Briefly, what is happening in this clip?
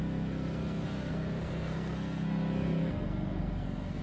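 Small boat's outboard motor running steadily.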